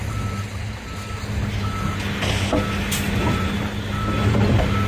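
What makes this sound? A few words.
heavy machinery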